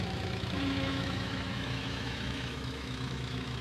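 A steady, low engine hum, like an engine idling, holding one even pitch.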